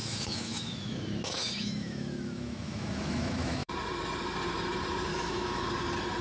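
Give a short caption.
Gas cutting torch burning with a steady hissing rush as its flame cuts through the inner baffle of a motorcycle muffler. The noise changes abruptly a few times.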